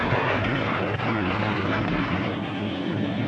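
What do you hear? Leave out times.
Steady, dense rumbling roar of Paricutín volcano erupting at its crater.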